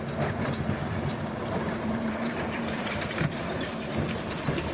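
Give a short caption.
Micro-tunnelling boring machine's rotating cutter head grinding through rock as it breaks out of the face: a steady crunching, crackling rumble over a constant mechanical hum.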